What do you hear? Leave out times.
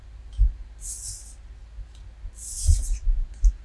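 Pokémon trading cards slid across a wooden table and gathered into a stack.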